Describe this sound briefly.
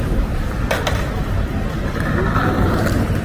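Busy city street ambience.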